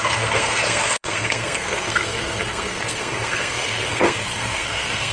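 Spinach (palak) puris deep-frying in hot oil: a steady sizzle that drops out for an instant a little over half a second in, with a single sharp click about four seconds in.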